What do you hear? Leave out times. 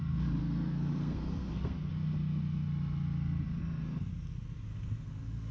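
Motorcycle engine running steadily while riding at road speed, heard from the rider's seat, its note stepping to a different pitch a few times.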